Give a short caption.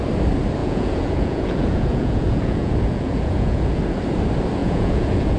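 Steady rush of white water churning in the river below, with wind buffeting the microphone.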